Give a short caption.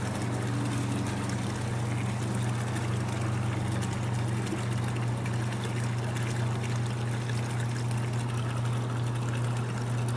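Water pumped out of a boat pours from a hose into a plastic bucket over the steady hum of the running pump.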